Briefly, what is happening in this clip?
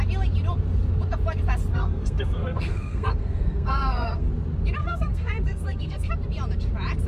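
In-cabin sound of an NB2 Mazda Miata's four-cylinder engine pulling in gear.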